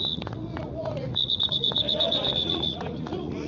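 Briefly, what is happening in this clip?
Referee's whistle.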